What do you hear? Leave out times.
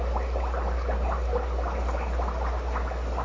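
Fish-room background of aquarium water faintly bubbling and trickling, a dense patter of tiny ticks over a steady low hum.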